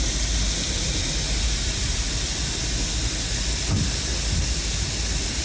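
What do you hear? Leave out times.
Bath bomb fizzing in bathwater: a faint, steady hiss of bubbles.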